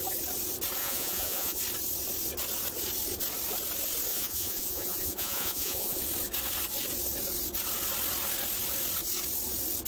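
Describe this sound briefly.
CNC plasma cutting table's torch cutting steel plate: the plasma arc gives a steady hiss.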